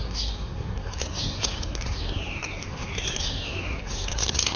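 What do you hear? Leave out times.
Clear plastic bag crinkling in the hands and bites of egg-fried white bread being chewed, with short falling bird chirps several times in the background.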